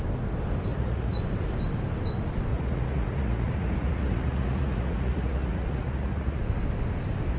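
Strong wind rushing through the bare branches of a leafless birch tree, a steady low rush. About half a second in, a small bird gives a quick run of five or so high chirps lasting about a second and a half.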